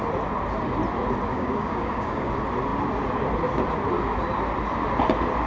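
Padel rally: near the end, two sharp pocks of solid padel rackets striking the ball, the second the louder, over a steady outdoor background noise.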